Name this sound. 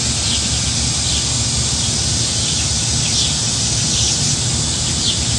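insects and bird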